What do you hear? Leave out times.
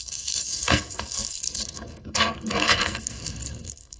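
Small smooth magnetic ferrite pebbles clattering and crackling as a clump of them is squeezed and kneaded in the hands.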